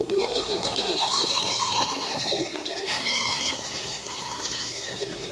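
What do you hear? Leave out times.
Scale RC crawler's electric motor whining, its pitch rising and falling with the throttle, while its tyres crunch over dry leaves and twigs.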